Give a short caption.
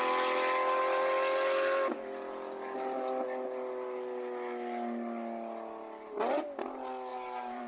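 Lamborghini Murcielago LP640 Roadster's V12 with an Fi exhaust accelerating hard past, its pitch climbing through three quick upshifts, the last with a sharp crack.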